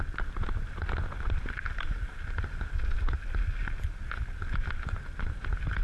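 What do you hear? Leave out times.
Mountain bike descending a dirt trail: tyres running over dirt and stones with frequent irregular rattles and knocks from the bike on bumps, over a steady low rumble of wind on the camera microphone.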